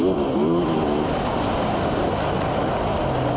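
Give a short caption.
Yamaha YZ450F's four-stroke single-cylinder engine under way on a motocross track, revving up and backing off again and again as the rider works the throttle and gears.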